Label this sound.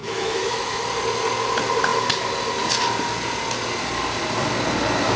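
machine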